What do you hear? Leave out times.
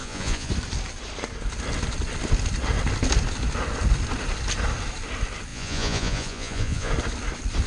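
Mountain bike riding down a rough dirt trail, picked up by a GoPro on the bike or rider: the bike rattles and knocks irregularly over bumps and roots, over a constant low rumble from the tyres and rushing air.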